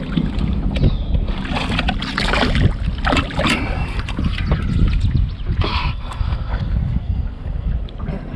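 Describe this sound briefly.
Wind rumbling on the microphone over water splashing as a hooked smallmouth bass is drawn up beside the boat and landed by hand.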